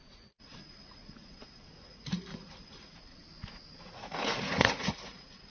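Rustling and crinkling of a woven plastic fertiliser sack being gripped and handled, loudest about four to five seconds in, with a single soft knock a little earlier. A faint, steady high-pitched drone runs underneath.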